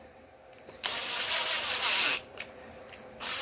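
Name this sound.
cordless drill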